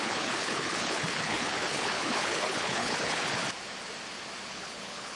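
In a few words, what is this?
water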